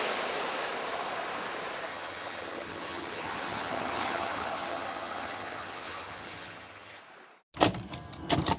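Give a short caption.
Sea waves washing up a pebbly beach, swelling and receding in three slow surges before fading out.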